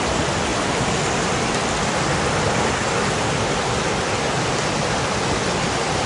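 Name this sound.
stream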